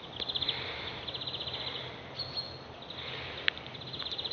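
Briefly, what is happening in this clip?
Insects chirping in the grass.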